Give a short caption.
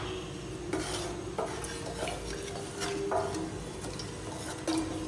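Wooden spatula stirring a thin corn flour mix in a steel saucepan, with scattered knocks and scrapes against the pan.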